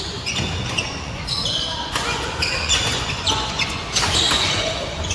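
Badminton play on a wooden sports-hall floor: sneakers squeaking repeatedly in short high-pitched chirps as players move, with footfalls and sharp racket hits on the shuttlecock.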